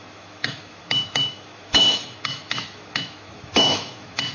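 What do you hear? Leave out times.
Hammer tapping a socket used as a driver to seat a small camshaft bearing in a Yamaha FZ150i aluminium cylinder head: a few dozen sharp metallic taps in uneven groups, many with a short ringing note, as the bearing is driven home flush in its bore.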